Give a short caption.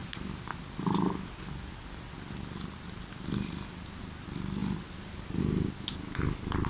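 Domestic cat purring softly and steadily while being petted, with a few sharp clicks and brief rustles now and then.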